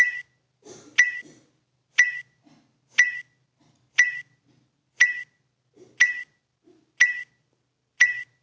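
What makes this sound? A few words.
metronome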